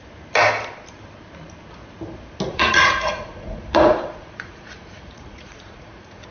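A serving spoon clinking and scraping against the pot and baking dish as meat sauce is ladled onto lasagna sheets: three short clatters, about half a second in, around three seconds in and at four seconds, with quiet between.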